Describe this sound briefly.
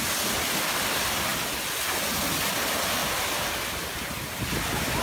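Sea waves breaking and washing up a sandy shore, with wind buffeting the microphone.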